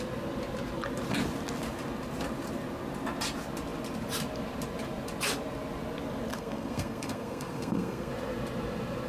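A handful of short, sharp knocks and bumps from a husky puppy tussling over a tug toy, the loudest about a second in and another near the middle, over a steady background hum.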